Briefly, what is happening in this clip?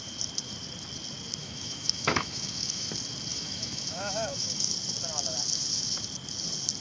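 Night insects, crickets, chirring steadily in two high bands.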